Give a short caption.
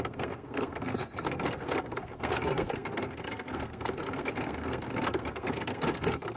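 A bicycle rattling and clicking steadily as it is ridden.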